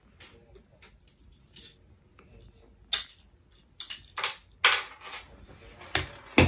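Skateboard truck and wheel being handled over a deck: scattered small clicks and knocks, with a cluster of louder knocks near the end.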